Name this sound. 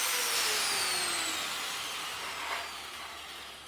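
angle grinder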